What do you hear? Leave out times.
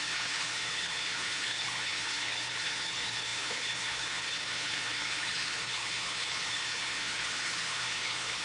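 Cordless drill-driver starting up and running steadily, spinning a rusty fan shaft while dry wet-and-dry sandpaper is held against it to scour off the rust: a steady motor whine over a scratchy sanding hiss.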